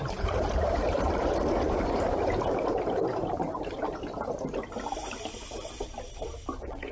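Water bubbling and trickling, with many short bubbly pops, louder in the first half.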